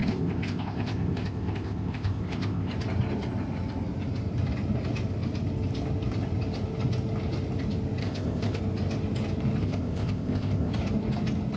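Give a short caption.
Hitachi Zaxis 210F amphibious excavator travelling on its pontoon tracks: the diesel engine runs steadily under a rapid, even clatter of the track chains.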